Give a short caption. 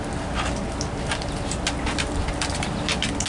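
Puppies moving about and eating at a plastic food dish on wet concrete: scattered soft clicks and ticks of small paws, claws and food, irregular throughout, over a steady low background rumble.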